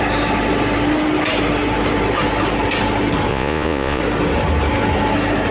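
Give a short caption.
Hyundai crawler excavator's diesel engine running steadily under work, with a handful of sharp clanks from the machine.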